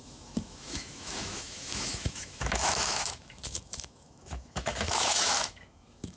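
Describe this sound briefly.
Phone handling noise as the phone is set down and propped up: rubbing and scraping against the microphone in three bursts, with a few knocks.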